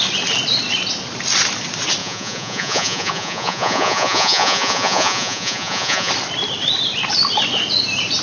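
A songbird sings a short warbling phrase twice, near the start and again about six and a half seconds in. Under it are faint rustling and a few soft knocks.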